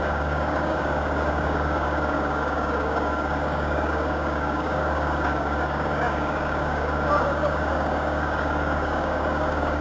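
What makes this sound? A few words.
backhoe loader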